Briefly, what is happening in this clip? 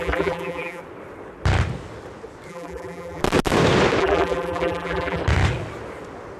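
Lesli Tokyokido compound fireworks cake firing.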